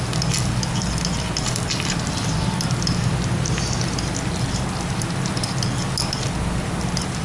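A tiny spoon stirring sweet red sauce as it simmers in a miniature ceramic saucepan: scattered soft clicks and crackles over a steady low hum.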